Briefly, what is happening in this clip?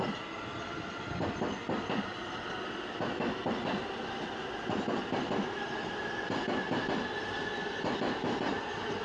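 New York City subway train on the far track.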